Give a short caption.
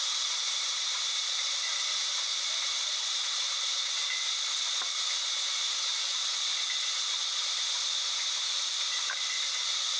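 Vertical band sawmill blade cutting lengthwise through a large log: a steady, loud high-pitched hiss with a whining tone.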